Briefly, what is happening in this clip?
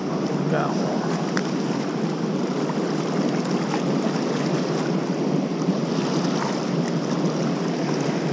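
Steady rushing of water pouring from a dam spillway gate and churning the river below it.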